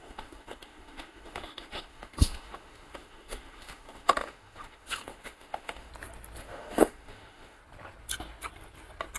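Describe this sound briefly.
Close-miked chewing and biting of spicy curry instant noodles with chewy beef skin and beef meatballs: continuous wet mouth sounds with many small clicks and a few louder sharp ones scattered through.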